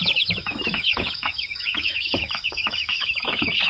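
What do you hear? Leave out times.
A pen of young chicks peeping constantly, many short high cheeps overlapping.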